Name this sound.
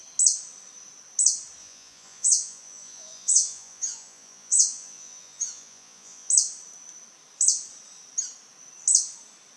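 hummingbird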